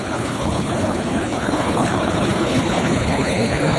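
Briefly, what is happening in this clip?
Pacific surf breaking and washing up over sand: a steady hiss of water that swells and eases as each wave comes in and draws back.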